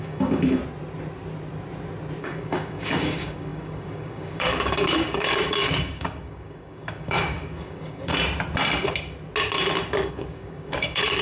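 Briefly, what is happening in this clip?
Pressure-cooker lid being fitted and its handle locked onto the pot: a string of metal clanks and scrapes, several of them ringing, in clusters.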